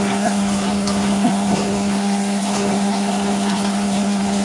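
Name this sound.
hum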